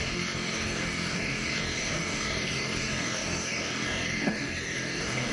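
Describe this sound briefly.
Battery-powered self-propelled snowblower running under load, its electric motor giving a steady high whine that shifts slightly in pitch as the auger churns through snow and throws it from the chute.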